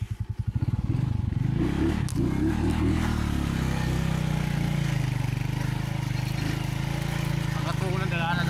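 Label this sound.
motorcycle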